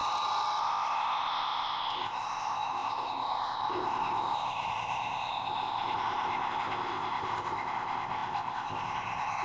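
Model steam locomotive and freight cars running past close to the microphone: a steady whirring hiss of motor and wheels on the rails, with a faint whine in it.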